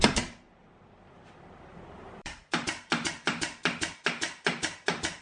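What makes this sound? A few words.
nail gun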